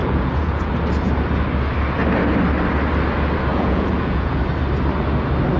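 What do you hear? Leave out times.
Steady low engine rumble under outdoor background noise.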